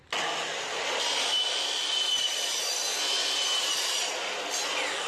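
Makita miter saw switched on less than half a second in, its motor running through a cut of U-channel with a high ringing screech in the middle, then released near the end with a falling whine as the blade spins down.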